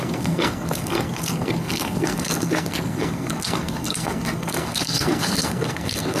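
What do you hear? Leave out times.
Two people eating biryani by hand, heard close up: irregular chewing and mouth sounds with scattered small clicks and crunches. A steady low hum runs underneath.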